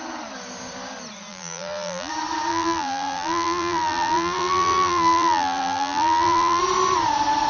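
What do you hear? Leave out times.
Brushless motors of a 4-inch Quattro Beast FPV quadcopter whining. The pitch rises and falls with the throttle.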